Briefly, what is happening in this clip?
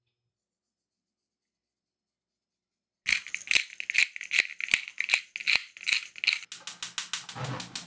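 Short, separate kitchen handling noises.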